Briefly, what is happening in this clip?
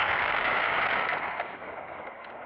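Turbocharged Mitsubishi Lancer driving through a cone course: a loud, dense rush of engine and wind noise with faint shifts in engine pitch.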